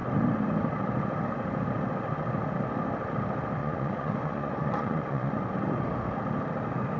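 Motorcycle engines idling steadily with a low rumble.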